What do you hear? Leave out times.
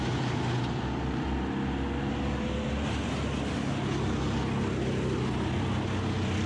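Mini excavator's diesel engine running close by.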